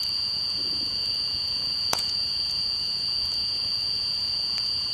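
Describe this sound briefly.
Steady, high-pitched chorus of night insects in two unbroken pitches, with a few sharp crackles and pops from a wood campfire.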